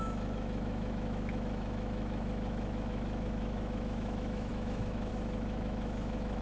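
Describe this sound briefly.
A vehicle engine idling steadily, a constant low hum with an even drone above it.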